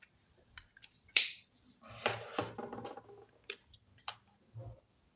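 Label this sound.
marker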